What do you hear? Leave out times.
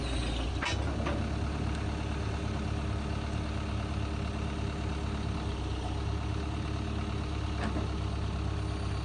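John Deere 135C excavator's diesel engine running steadily, with a tone above it that shifts now and then as the machine works.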